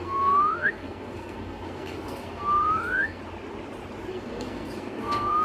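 Alexandrine parakeet whistling: three short rising whistles, about two and a half seconds apart.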